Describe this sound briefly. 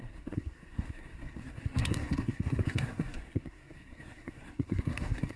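Mountain bike riding fast over a rough dirt singletrack, heard from a camera on the rider: a continuous rattle and clatter of the bike and tyres over bumps, with irregular sharp knocks and several louder clusters of jolts.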